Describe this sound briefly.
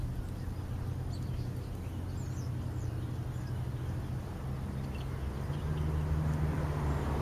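Road traffic: a steady low engine hum from passing vehicles.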